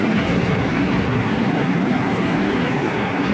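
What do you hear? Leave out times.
Steady rushing wind, with faint, short, high bird chirps scattered through it.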